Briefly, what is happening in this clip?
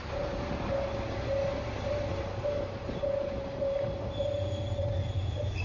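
Kanto Railway diesel railcar passing and pulling away with a low engine rumble.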